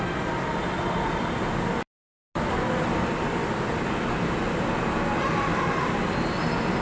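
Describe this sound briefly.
Rail station platform ambience.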